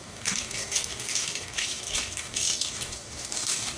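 Clam adobo sauce of soy sauce, vinegar and oyster sauce bubbling and sizzling in a stainless steel pan over a gas flame, an irregular crackle that starts about half a second in.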